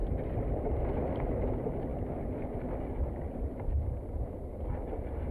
Jūrmala, Latvia, under the roots
stong wind at the sea. hydrophone is burried under the rooths of grass ans amall trees, additional geophone is sticked in sand
Vidzeme, Latvija, 21 July